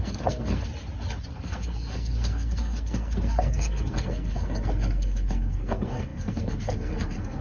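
A plastic nut being unscrewed by hand along a threaded rod: a quiet run of small scratchy ticks and rubbing from the threads.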